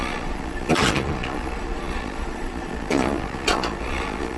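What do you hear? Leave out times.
Sharp clicks and knocks of a screwdriver prying at a part on a clothes dryer's sheet-metal front frame: four in all.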